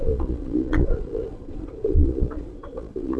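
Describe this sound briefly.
A flock of fancy pigeons, Masakali among them, cooing, with scattered short clicks of beaks pecking grain from a plastic feeder.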